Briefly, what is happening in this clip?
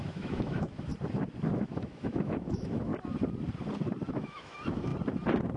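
Wind gusting on the microphone in uneven rises and falls.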